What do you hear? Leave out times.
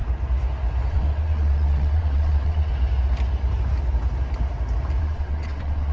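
Steady low rumble of a car driving slowly, heard from inside the cabin: engine and road noise.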